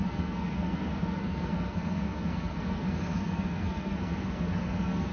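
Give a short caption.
A steady low rumble and hum inside a Tesla's cabin.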